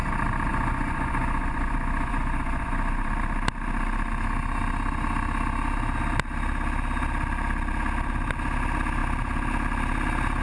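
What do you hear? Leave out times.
Cruiser motorcycle's engine running steadily at road speed, mixed with wind rushing over the handlebar-mounted camera's microphone.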